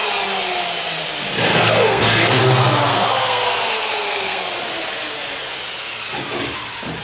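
An electric power tool's motor briefly run up about one and a half seconds in, then spinning down with a slowly falling whine over several seconds. A few light knocks come near the end.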